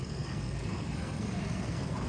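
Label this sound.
cat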